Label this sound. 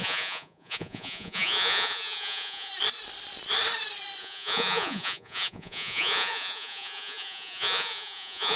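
drill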